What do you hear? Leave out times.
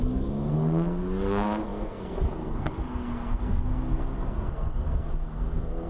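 BMW 3 Series sedan accelerating hard away.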